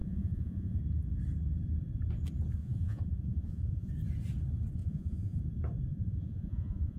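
Steady low background rumble, with a few faint light clicks and rustles of wires being handled during soldering.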